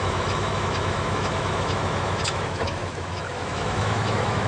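Semi-truck diesel engine running, heard inside the cab while driving. The engine eases off about three seconds in and pulls harder again about a second later, with faint regular ticking and a single click in the cab.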